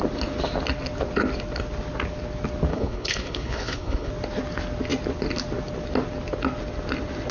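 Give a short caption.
Close-miked chewing of a cream-filled pastry with a crumbly streusel-like topping: crunchy, crackly mouth sounds with many sharp clicks, over a faint steady hum.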